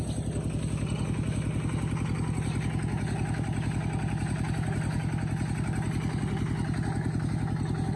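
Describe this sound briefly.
A vehicle engine running steadily at an even speed, a continuous low drone.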